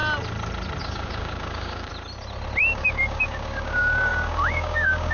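A tractor engine running steadily at idle. About halfway through, a few short, high, whistle-like chirps and held tones sound over it.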